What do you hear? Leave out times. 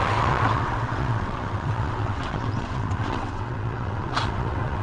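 Steady low wind rumble on an action camera's microphone during a bicycle ride, over the noise of road traffic.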